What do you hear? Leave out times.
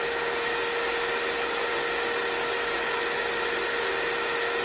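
Axpert-type 3 kVA hybrid inverter running on mains while charging.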